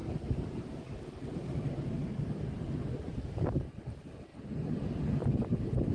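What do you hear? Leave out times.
Wind buffeting the microphone, a low, uneven rumble.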